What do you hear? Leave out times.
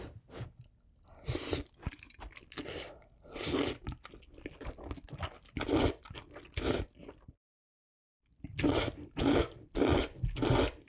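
Close-miked wet chewing and smacking while eating tofu and ramyeon noodles in kimchi stew.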